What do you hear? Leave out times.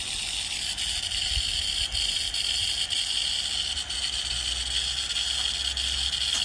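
Fine water spray hissing steadily onto the leaves of a shrub, over a low rumble.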